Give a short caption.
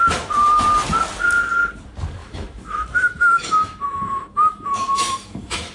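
A person whistling a short tune in two phrases, the pure whistle tone stepping between notes.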